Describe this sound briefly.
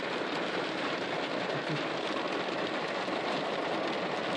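Heavy rain beating steadily on window glass, a dense patter of countless drops heard from the inside.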